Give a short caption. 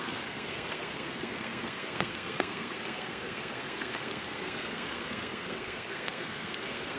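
Wood fire burning under a fish grilling on a bamboo rack.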